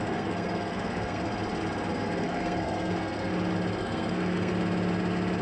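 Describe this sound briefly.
V63 electric locomotive's air compressor running loud, a rapid mechanical pulsing over several steady tones as it charges the main air reservoirs.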